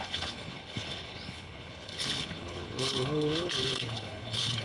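Building work in a sand trench: a few short scrapes and knocks as hollow concrete blocks are set in place and a shovel works the sand, with a brief voice in the middle.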